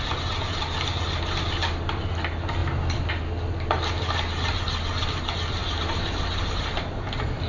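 Steel spoon stirring melted soap base in a small steel pot set in a water bath, with faint scrapes and a few light clinks against the pot. A steady low hum runs underneath.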